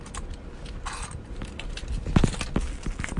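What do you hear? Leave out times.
Handling noise of small items being picked up and moved on a wooden table.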